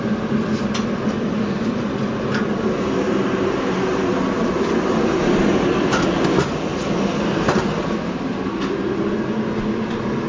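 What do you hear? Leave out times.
Shop heater running with a steady hum. A few sharp clicks from hand tools working the light fixture's wiring come through over it.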